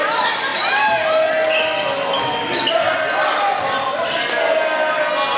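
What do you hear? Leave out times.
A basketball bouncing on a hardwood gym floor with repeated sharp impacts during play. Indistinct voices of players and spectators shout and call out in the large gym.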